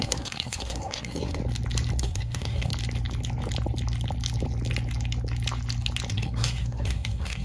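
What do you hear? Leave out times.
Four-week-old French bulldog puppies lapping and smacking at wet weaning mash in a stainless steel bowl: a continuous, irregular patter of small wet clicks and slurps, over a steady low hum.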